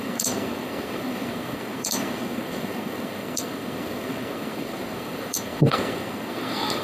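A few faint, separate clicks of a computer mouse, about one every second or two, with one louder click about five and a half seconds in and a quick cluster near the end; otherwise near silence.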